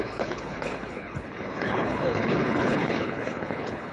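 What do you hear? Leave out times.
Fireworks and firecrackers going off in a continuous scatter of cracks and pops.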